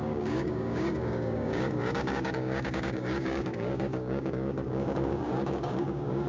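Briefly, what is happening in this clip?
Motorcycle engines held at high revs while spinning their rear tyres in burnouts, a loud steady engine note that wavers in pitch a couple of times as the throttle changes.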